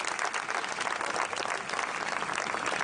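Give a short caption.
Audience applauding: many hands clapping in dense, continuous applause.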